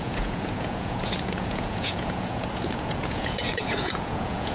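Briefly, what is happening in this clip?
Dry green coffee beans being measured and poured into a stainless steel camp cup.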